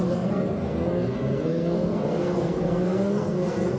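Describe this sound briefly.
Several Brisca F2 stock car engines racing around the oval, their pitch rising and falling as the cars accelerate, lift off and pass.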